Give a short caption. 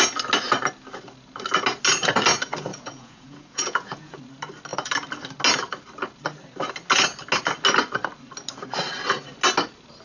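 Lengths of aluminium T-slot extrusion clinking and knocking against one another and against a steel plate as they are handled and fitted together, in irregular metallic clatter.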